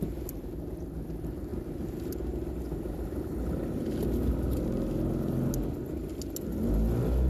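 A small boat motor running steadily as the kayak moves through the water, growing louder near the end.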